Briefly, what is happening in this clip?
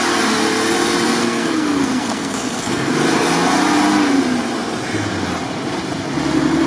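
Nissan Patrol Y61 off-roader's engine revving up and down in about three surges under load as it tries to climb a near-vertical muddy bank.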